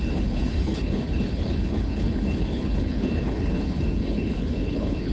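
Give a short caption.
Union Pacific freight train cars rolling past on the track: a steady rumble of steel wheels on rail, with a faint steady high whine.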